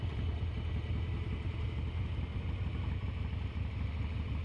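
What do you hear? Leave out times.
Harley-Davidson V-twin motorcycle engine running steadily under way on the road.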